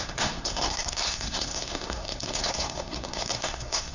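Thin clear plastic bag crinkling and crackling as fingers handle it and pull it open to get a small figurine out, with a sharper snap about half a second in.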